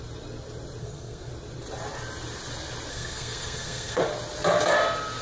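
Masala paste sizzling faintly in a pan, then three sharp metal clanks about three and a half to four and a half seconds in as the steel lid is taken off the pan.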